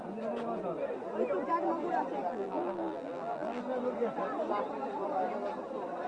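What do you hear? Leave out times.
Steady chatter of many voices talking at once, none standing out clearly.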